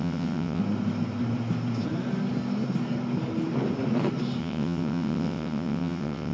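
Car driving along a snow-covered road, heard from inside the cabin: a steady engine hum and tyre noise.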